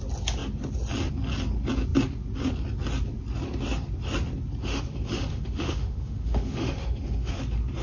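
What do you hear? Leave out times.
Humidifier freezer frost crunching and crackling as it is bitten and chewed close to the microphone.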